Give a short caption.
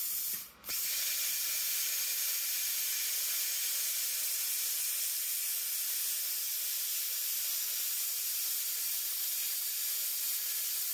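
Handheld plasma cutter cutting through steel bar stock.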